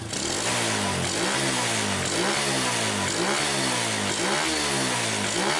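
Yamaha Vega's four-stroke single-cylinder engine, fitted with a PE 28 carburettor and stock exhaust, revved in repeated throttle blips about once a second, each rising and falling in pitch, as the carburettor setting is tested.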